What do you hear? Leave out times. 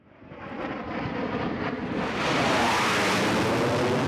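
Aircraft passing by.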